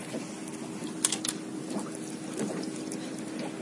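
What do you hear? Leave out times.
A small fishing boat's engine running steadily, with a few faint ticks.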